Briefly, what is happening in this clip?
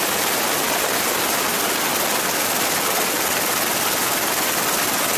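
GAU-17 minigun firing from the door of a UH-1Y Venom helicopter, over the helicopter's steady engine and rotor drone.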